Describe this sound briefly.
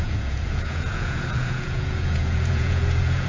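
A fire truck's diesel engine runs under way.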